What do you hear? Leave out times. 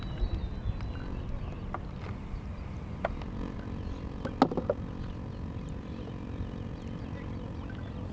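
Steady low rumble of outdoor background noise with scattered short, sharp clicks.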